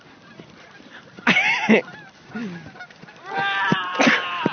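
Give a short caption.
Canada geese honking as they are chased and take flight.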